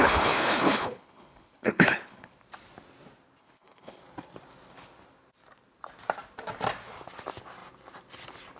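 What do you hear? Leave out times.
Handling sounds of a MacBook being put back together by hand.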